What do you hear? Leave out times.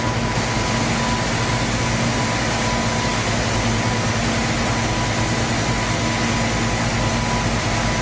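Industrial washer-extractor machinery running: a steady, loud machine hum with a thin high whine held throughout.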